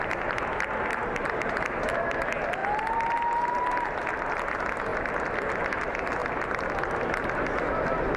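Arena crowd applauding and chattering, with scattered hand claps that thin out after about halfway. A single drawn-out call rises in pitch about two and a half seconds in.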